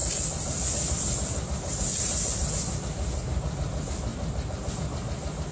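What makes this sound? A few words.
ambient noise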